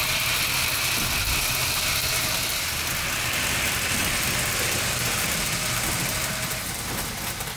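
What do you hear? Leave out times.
H0-scale model train running past on the layout's track: a steady rattling clatter of wheels with fine clicking and a faint motor hum.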